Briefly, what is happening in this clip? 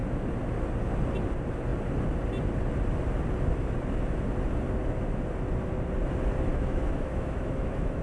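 Yamaha automatic scooter running under way, its engine whine rising slowly over the first two-thirds as it gathers speed.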